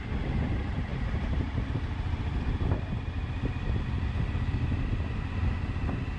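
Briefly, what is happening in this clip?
Motorcycle ride heard from a helmet-mounted camera: a steady low rumble of wind buffeting the microphone over the bike's running engine, whose pitch rises and falls.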